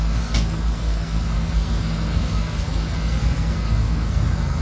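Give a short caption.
City bus engine idling steadily, heard from inside at the front.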